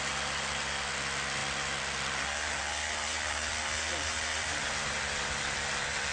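Einhell Herocco 18 V brushless cordless rotary hammer drilling steadily in hammer mode into reinforced concrete, a continuous hammering rattle without a break.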